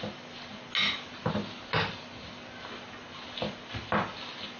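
Metal spoon knocking and scraping against a clear container while mashing and mixing a thick chocolate biscuit paste: about six short, separate clinks at irregular intervals.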